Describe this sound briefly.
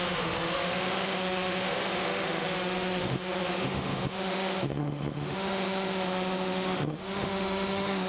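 DJI Phantom quadcopter's electric motors and propellers whining, heard from the camera mounted on the quad itself, several tones at once whose pitch shifts up and down as the throttle changes.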